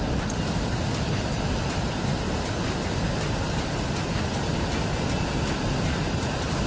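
Steady roar of a waterfall's rushing white water.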